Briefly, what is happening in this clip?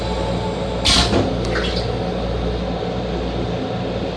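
Steady hum and rumble of a Metro-North M7 electric railcar heard inside its restroom.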